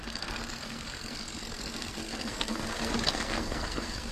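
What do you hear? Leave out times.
Santa Cruz Bronson full-suspension mountain bike ridden along a dirt trail.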